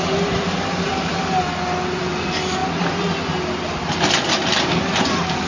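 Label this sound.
excavator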